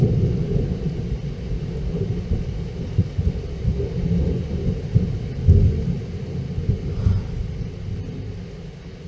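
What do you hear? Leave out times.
Thunder from a lightning strike about 1.7 km away.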